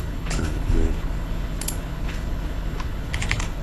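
Computer keyboard being typed on: a few scattered keystrokes.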